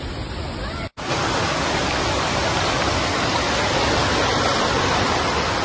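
Shallow, rocky mountain river rushing over rapids: a steady noise of running water. The sound cuts out for an instant about half a second in, and the water noise starts up fuller just after.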